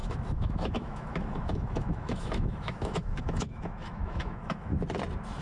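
Plastic trim removal tool prying a plastic side panel off a 2020 Chevy Colorado's center console: a run of irregular clicks and snaps as the panel's clips pop loose, over a steady low rumble.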